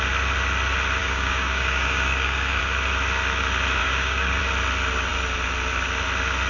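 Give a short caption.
Paramotor engine and propeller running steadily in flight.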